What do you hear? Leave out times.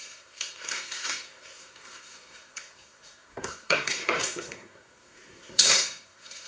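A few light knocks and clatters of kitchenware.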